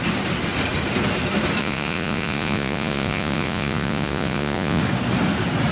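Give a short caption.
Kiddie roller coaster cars running along their steel track: a steady rumbling din.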